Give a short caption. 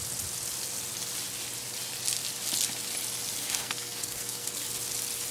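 Garden hose spraying a steady hissing stream of water onto grass and plants.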